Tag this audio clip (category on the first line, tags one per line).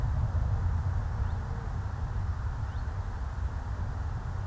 Soundscapes > Nature
meadow
raspberry-pi
alice-holt-forest
soundscape
natural-soundscape
field-recording
nature
phenological-recording